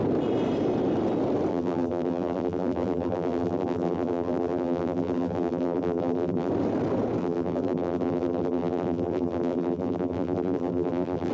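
Rameswaram Express passenger train running steadily at a very slow crawl across the Pamban bridge, heard as a loud, even rumble mixed with wind.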